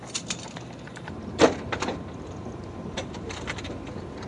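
Scattered clicks and knocks of UH-60M Black Hawk cockpit doors and fittings being handled during a preflight inspection, with one loud knock about one and a half seconds in and a few lighter clicks after it.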